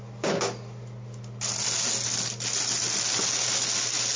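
Thin polyethylene bag crinkling loudly as headphones are handled inside it, starting about one and a half seconds in, after a brief knock about half a second in. A steady low hum runs underneath.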